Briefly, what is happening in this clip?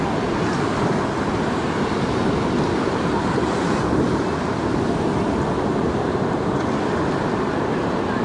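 Sea surf: small waves breaking and washing up over the sand at the water's edge, a steady, loud rush of water.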